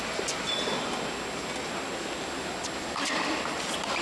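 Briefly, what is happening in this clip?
Chatter of a large crowd of tennis spectators, with sharp pops of a tennis ball struck by racquets during play.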